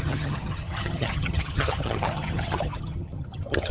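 Shallow water splashing as a hooked fish is landed by hand, the splashing sharpest near the end. Wind rumbles on the microphone throughout.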